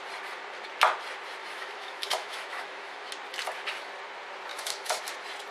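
Chef's knife chopping cabbage leaves on a plastic chopping board: irregular sharp knocks of the blade striking the board, the loudest about half a second in, over the steady hum of a kitchen extractor fan.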